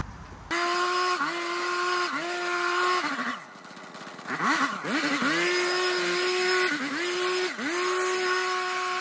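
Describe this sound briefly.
Petrol leaf blower engine revved in repeated throttle bursts: a high-pitched whine that rises, holds for a moment and drops back, again and again.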